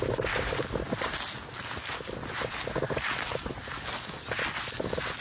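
Footsteps of a person walking through short grass, soft steps about twice a second.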